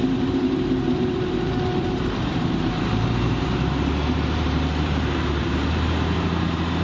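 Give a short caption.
Claas Jaguar 960 forage harvester and a Fendt Favorit 818 tractor with a silage trailer, their diesel engines running steadily under load while chopping maize.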